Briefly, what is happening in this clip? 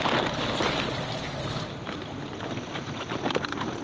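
Broccoli leaves rustling and stalks snapping and being cut as the plants are stripped and harvested by hand, with many sharp clicks. A bird calls a couple of times in the background.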